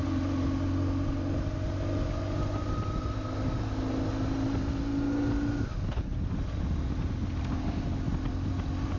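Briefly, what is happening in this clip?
BMW R1150GS's flat-twin boxer engine running under way. Its pitch climbs under throttle and drops back several times as the gears change.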